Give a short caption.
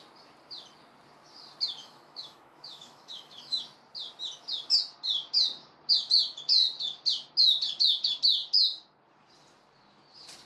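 Oriental white-eye chirping.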